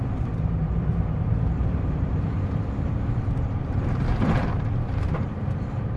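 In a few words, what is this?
bus engine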